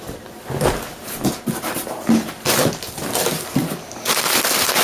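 Cardboard box flaps being opened and handled, with scattered bumps and scuffs, then a continuous crinkling rustle of bubble wrap being handled about four seconds in.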